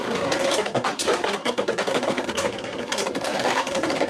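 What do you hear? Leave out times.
Beyblade X spinning tops whirring and clattering in a plastic stadium, with rapid irregular clicks and knocks as they hit each other and the stadium.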